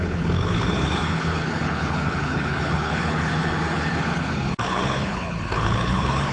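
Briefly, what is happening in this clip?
Diesel farm tractor engine running hard under load, its revs rising and falling as the tractor strains to drive out of deep mud while under tow.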